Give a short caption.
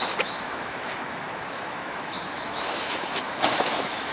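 Small birds chirping, short high calls repeated in little runs, with a few soft rustles and knocks as someone climbs out of a canvas tent.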